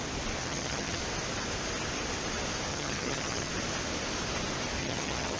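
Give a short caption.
Steady rush of water pouring over a low spillway at a dam outlet, an even, unbroken noise.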